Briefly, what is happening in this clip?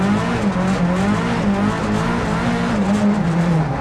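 Turbocharged Mercedes M111 2.3-litre four-cylinder engine in a drifting BMW E92, heard from inside the cabin, revving up and down again and again with tyre squeal.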